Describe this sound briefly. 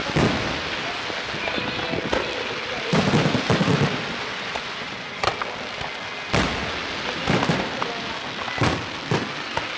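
Fireworks display: shells bursting in a rapid, irregular stream of loud bangs over continuous crackling.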